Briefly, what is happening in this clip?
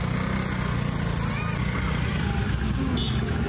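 A motor scooter riding along a road, its engine and heavy wind buffeting on the microphone making a loud steady rumble, with voices now and then. The sound changes abruptly several times as separate clips are joined.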